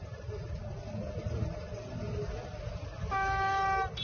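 A brown bear blowing a long straight trumpet-style horn: one steady, held blast that starts abruptly about three seconds in and sounds to the end, over a low rumble.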